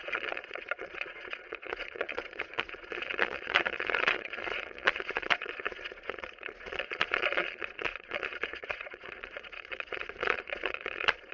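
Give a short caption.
Mountain bike rolling downhill on a rough dirt forest track: continuous tyre noise with many rattles and knocks from the bike and camera mount as they jolt over the bumps.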